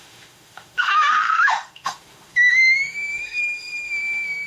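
A short shrill cry about a second in, then a long high-pitched whistle-like squeal held steady for about two seconds that cuts off suddenly near the end.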